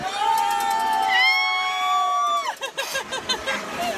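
Riders on a swinging pirate-ship ride screaming a long held "oh!" with several voices at once, one jumping higher in pitch a little past a second in, breaking off into short bursts of laughter for the last second or so.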